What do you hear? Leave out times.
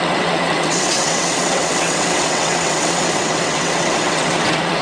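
Hayato no Kaze diesel railcar idling at the platform, a steady engine hum.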